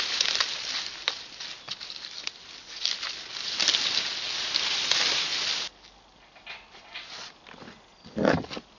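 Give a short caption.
Dry, wilting pumpkin vines and leaves rustling and crackling as pumpkins are pulled and cut free from the plants, in uneven waves.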